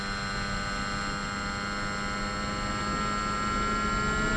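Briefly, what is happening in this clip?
Onboard sound of an RC model airplane's motor and propeller running with a steady whine.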